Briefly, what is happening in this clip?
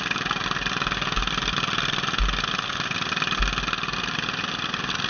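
Case lawn tractor's engine running steadily, close up.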